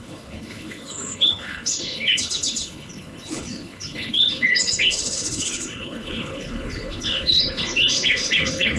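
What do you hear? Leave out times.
Small birds chirping and trilling, in many short high calls and quick repeated trills.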